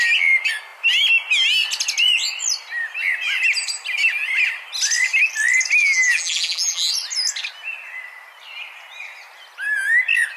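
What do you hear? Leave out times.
Many small birds chirping together in a dense, overlapping chorus of quick, high calls that never lets up.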